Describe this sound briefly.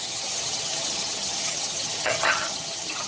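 Burger patties frying in hot oil in a cast-iron skillet, a steady sizzle.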